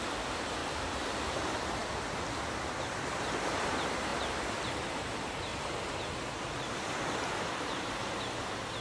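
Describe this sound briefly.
Ocean surf washing onto a beach.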